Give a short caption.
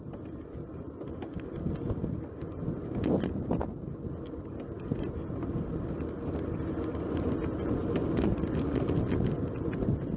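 Giant Cross City 2 bicycle ridden along a road, heard as a steady rumble of wind and road noise on the bike-mounted camera's microphone. Light rattling clicks run throughout from the bike and its camera mount, with a few sharper knocks over bumps.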